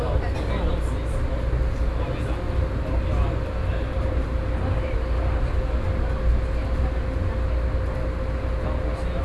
Neihu District, Taipei - Neihu Line (Taipei Metro)
from Xihu Station to Huzhou Station, Binaural recordings, Sony PCM D50 + Soundman OKM II
31 October 2013, ~17:00